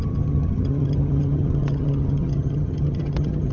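Car driving along a road, heard from inside the cabin: a loud, steady low rumble of engine and road noise.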